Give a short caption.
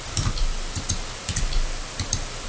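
Irregular light clicks of a computer mouse and keyboard while editing a 3D mesh, the G key tapped repeatedly between mouse clicks, with soft low thuds under some of the clicks.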